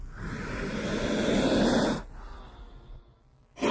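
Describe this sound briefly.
King cobra hissing: two long, drawn-out hisses.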